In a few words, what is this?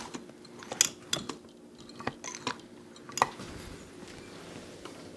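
carburetor parts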